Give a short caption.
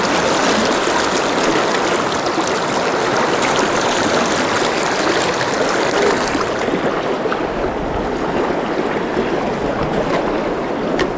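Steady rush of fast, shallow river water in a riffle.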